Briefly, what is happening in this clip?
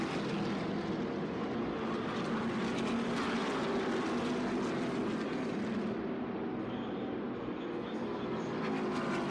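NASCAR Xfinity Series stock cars' V8 engines running at speed on the oval. It is a loud, continuous engine sound whose pitch rises and falls as cars go by.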